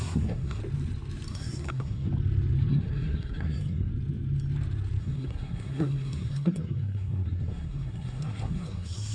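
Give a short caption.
Small fishing boat's outboard motor running steadily, with scattered faint clicks and squeaks over it.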